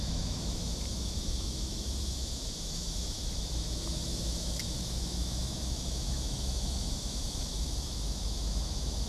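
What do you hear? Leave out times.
Steady low rumble of road traffic and wind under a constant high-pitched hiss.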